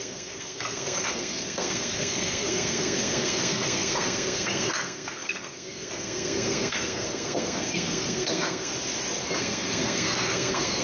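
Busy commercial wok range: gas burners and extraction running steadily, with metal ladles repeatedly clanking and scraping against woks and food sizzling.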